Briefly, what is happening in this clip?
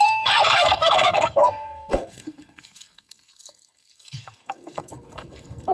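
Domestic turkeys gobbling in a mixed flock of farmyard fowl.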